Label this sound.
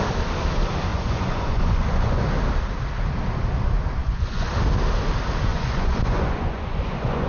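waves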